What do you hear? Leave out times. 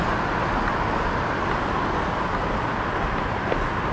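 Steady outdoor street ambience: a continuous hiss over a low rumble, with a few faint ticks.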